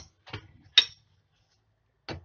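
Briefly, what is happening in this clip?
Steel tools and fittings clanking on a steel firebox.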